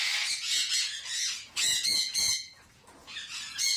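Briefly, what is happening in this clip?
Caged parrots screeching.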